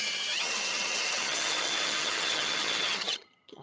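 Cordless drill boring a hole through a galvanized steel post. The motor's whine steps up in pitch twice within the first second and a half, then stops abruptly a little after three seconds.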